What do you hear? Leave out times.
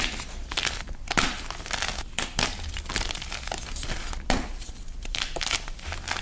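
Blocks of dyed gym chalk snapped and crushed by hand: irregular sharp cracks and crunches as the blocks break, with the gritty crumbling of chalk pieces in between.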